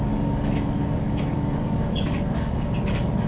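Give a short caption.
City bus running along the road, heard from inside the passenger cabin: a steady engine and road rumble with a drone that swells and fades, and frequent small rattles and clicks from the bus body.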